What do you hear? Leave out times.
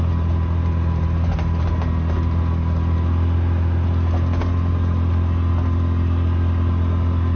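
BigHorn 550 side-by-side UTV running.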